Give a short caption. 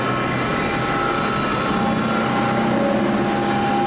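Fox overhead remote-operated grinder, in its inverted set-up, with its abrasive wheel grinding a metal bar. It makes a steady, loud grinding noise with several held whining tones from the motor and wheel.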